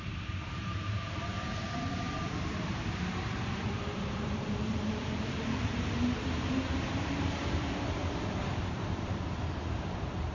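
Alstom NS-93 rubber-tyred metro train heard from inside the car while running: a steady rolling rumble, with the electric traction motors' whine slowly rising in pitch as the train picks up speed.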